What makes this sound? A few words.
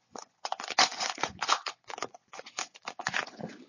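card wrapper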